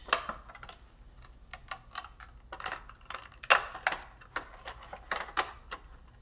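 Thin clear acetate sheet crackling and clicking in irregular taps as fingers bend it and push its small tabs into slits, the sharpest click about three and a half seconds in.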